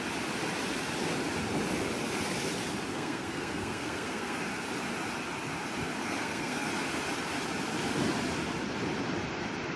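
Rough sea waves breaking and washing over shoreline rocks: a continuous, steady rush of surf.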